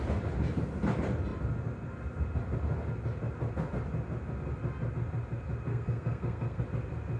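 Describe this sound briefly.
Seibu 2000-series electric train with field-chopper control running, heard from inside a motor car. There is a steady wheel-and-rail rumble and a few rail-joint knocks.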